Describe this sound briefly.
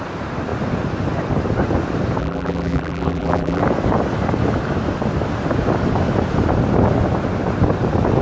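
Surf breaking and washing up a pebble beach, mixed with steady wind blowing on the microphone.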